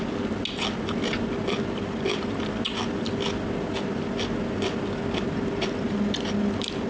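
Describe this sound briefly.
Close-miked eating: crunching bites and chewing with wet mouth clicks and smacks, irregular and unbroken, over a steady low hum.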